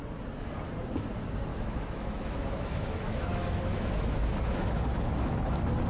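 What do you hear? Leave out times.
Town street ambience picked up by a walking camera.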